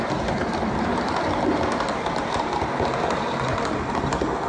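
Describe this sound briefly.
H0-scale model train, a BLS Rbde 4/4 unit with its coaches, running on the layout track: a steady rolling rumble with a faint motor hum and fine clicking of the wheels.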